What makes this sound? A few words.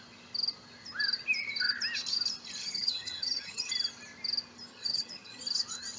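parrot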